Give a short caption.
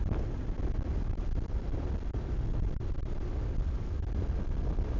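Heavy wind buffeting a camera microphone on a moving motor scooter, over the scooter's engine running along the road.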